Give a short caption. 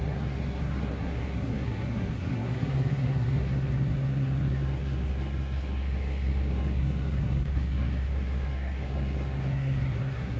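A Beechcraft 18's twin radial piston engines and propellers in cruise flight, heard from inside the cockpit: a loud, steady, multi-toned engine drone that wavers slightly now and then.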